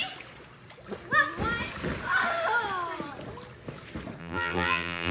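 Girls' excited high-pitched shouts and squeals over water splashing as they wrestle on inflatable pool floats. Near the end comes a louder splash as one is pushed off her float into the pool.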